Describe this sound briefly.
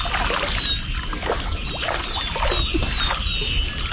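Small birds chirping continuously.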